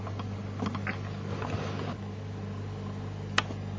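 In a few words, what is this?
mains hum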